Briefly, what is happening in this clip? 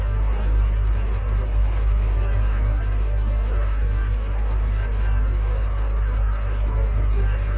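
Steady low electrical hum, mains hum at 50 Hz and its overtone picked up in the recording.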